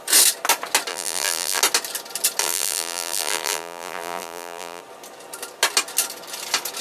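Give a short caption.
Irregular metallic clanks, clinks and rattles of tools and jacking gear being handled as a car is jacked up to get its wheels off the ground.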